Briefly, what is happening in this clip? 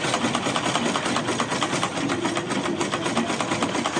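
Vintage manual sewing machine stitching a seam through cotton fabric.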